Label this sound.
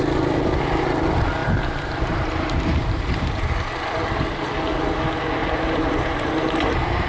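wind noise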